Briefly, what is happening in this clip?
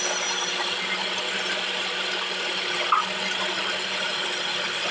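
Wood lathe running steadily with a low hum while hand-held turning chisels and a parting tool scrape and cut a spinning teak chair leg, a continuous rasping hiss of wood being shaved.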